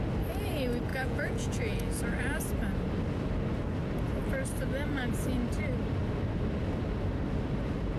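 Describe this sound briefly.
Steady road and engine noise of a car at highway speed, heard inside the cabin, with faint short higher sounds scattered through it.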